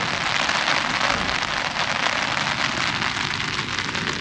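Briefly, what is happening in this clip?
Steady rain falling on an umbrella overhead, an even hiss broken by a few short knocks.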